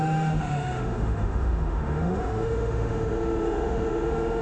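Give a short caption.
1985 Ferrari 308 QV's flat-plane-crank V8 running under way.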